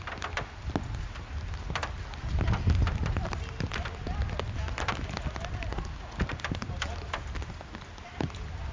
raindrops, time, repetition, as a fire sound